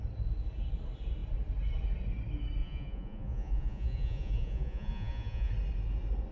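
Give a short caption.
Aurizon ACD-class diesel locomotives hauling a freight train as they approach.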